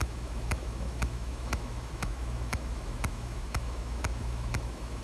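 On-X mechanical aortic heart valve ticking: faint, sharp clicks about twice a second, evenly spaced, made by its pyrolytic carbon leaflets.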